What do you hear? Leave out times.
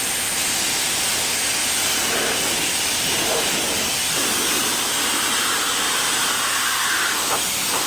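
Pressure washer spraying water onto a car in long steady runs.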